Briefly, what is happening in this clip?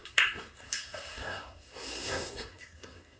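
Noodles being slurped and chewed: irregular soft mouth sounds.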